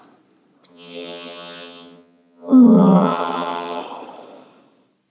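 A woman taking a slow, deliberate yoga breath: a soft inhale about a second in, then a longer audible sighing exhale. The exhale begins with a voiced tone that falls in pitch and trails off into breath over about two seconds.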